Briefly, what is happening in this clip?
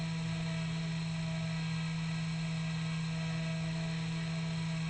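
Skywalker 1900mm RC plane's electric motor and propeller in flight.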